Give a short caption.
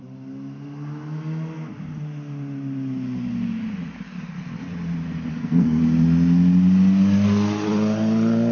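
Suzuki GSR 600 inline-four with a MIVV exhaust, dB killer removed, accelerating up through the gears as it rides in and past.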